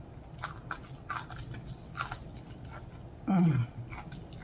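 A person chewing crisp fried chicken: a run of small sharp crunches and crackles, with a short vocal sound, falling in pitch, about three and a half seconds in.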